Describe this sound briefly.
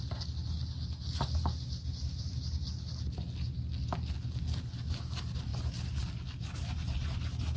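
Nitrile-gloved fingertips rubbing black leather cream into a leather loafer: a soft, continuous hissing rub with scattered small ticks over a steady low hum.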